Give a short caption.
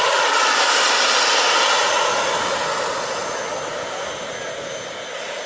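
Turbine-powered RC scale model Bell 412 helicopter, about 1/5 scale, flying: a high turbine whine over a rushing rotor-and-engine noise.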